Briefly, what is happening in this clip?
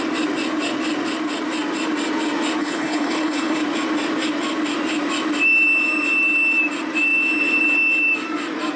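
Engine sounds from 1:16 RC tanks' sound units.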